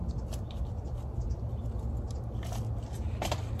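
Seed starting mix poured from a plastic cup into a red plastic cup of soil, with faint rustling of the mix and a few light clicks of the plastic cups being handled near the end, over a low steady rumble.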